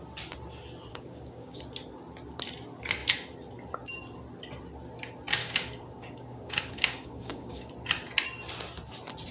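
Hampton Bay Huntington III ceiling fan humming steadily, while its frosted glass light shades are handled and clink and knock against the light kit a dozen or so times.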